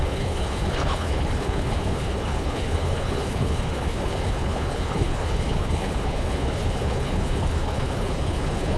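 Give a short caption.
Steady flight-deck noise of an Airbus A320 in flight on approach: a continuous rush of airflow and air conditioning, heaviest in the low range, with a few faint steady tones under it.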